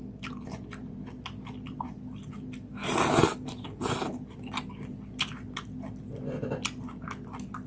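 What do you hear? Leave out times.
A person eating rice-noodle soup close to the microphone: chewing.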